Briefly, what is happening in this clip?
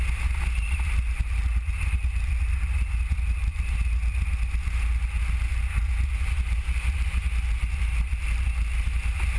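Steady ride noise from a Mango velomobile under way.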